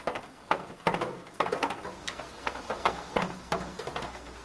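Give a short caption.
Recorded rain, a dense and irregular patter, used as the masking bed of a subliminal audio track.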